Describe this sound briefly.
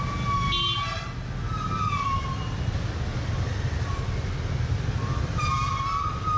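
Motorcycle engine running at low speed in slow traffic, a steady low rumble. A wavering high-pitched tone sounds over it, breaking off briefly a few times.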